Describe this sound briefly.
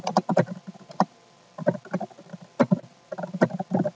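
Computer keyboard typing in irregular runs of keystrokes.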